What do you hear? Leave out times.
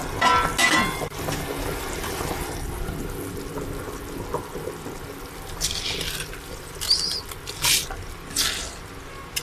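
Liquid bubbling and splashing in a metal cooking pot, with scattered clinks and scrapes of utensils against the pot.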